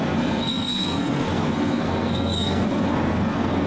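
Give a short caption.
Freight train of bogie tank wagons rolling past: a steady rumble and clatter of wheels on rail.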